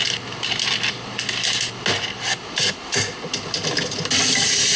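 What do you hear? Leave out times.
Vegetables and their packaging handled and set down in a stainless steel mesh colander: a run of sharp clicks, taps and rustles.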